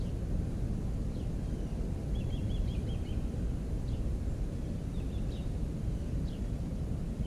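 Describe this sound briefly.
Steady low outdoor rumble with small birds chirping and trilling now and then throughout.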